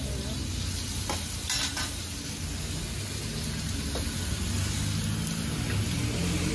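Seafood stir-frying in a wok, sizzling as it is stirred, with a few sharp clacks of the metal spatula against the pan. Under it runs a steady low engine-like hum.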